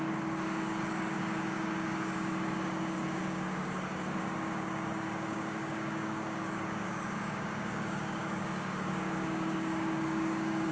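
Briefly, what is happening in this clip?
Freshly overhauled Cummins diesel generator-set engine running steadily at constant speed, a loud, even drone with a steady hum.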